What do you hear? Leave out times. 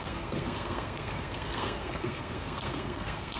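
A man chewing and biting crispy fried dried seafood with rice, eaten by hand: irregular crunches and wet mouth sounds, with scattered small clicks.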